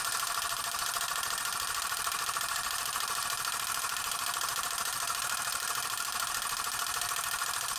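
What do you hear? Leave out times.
Film projector running, a steady, rapid mechanical clatter of the film being pulled through the gate.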